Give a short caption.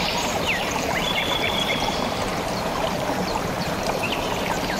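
A river stream flowing steadily over its bed. Short bird chirps, whistles and trills come and go above the water throughout.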